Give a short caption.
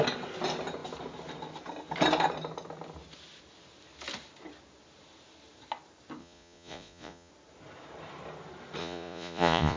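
A kitchen drawer sliding, and lidded earthenware pots (ttukbaegi) knocking and clinking as they are handled.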